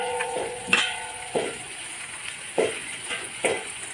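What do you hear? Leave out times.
Handfuls of wet boiled neem flowers being squeezed out over a steel pot of water.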